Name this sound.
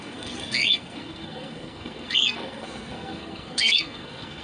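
cockatiel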